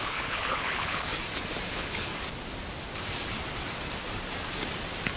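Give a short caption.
Steady rush of a river's flowing water.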